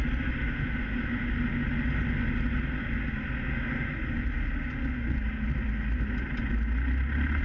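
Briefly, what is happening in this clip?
Valtra N101 tractor's four-cylinder diesel engine running steadily under a snow-plowing load, heard from inside the cab.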